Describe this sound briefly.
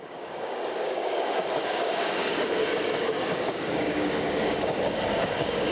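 A ČD class 640 RegioPanter electric multiple unit passing over a level crossing: the rumble of its wheels on the rails swells as it arrives and stays loud while it crosses, with some clickety-clack.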